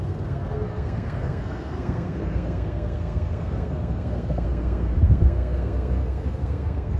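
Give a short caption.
Car wiper motor driving a homemade electric screw jack under the load of a car, running steadily with a low drone and a faint whine.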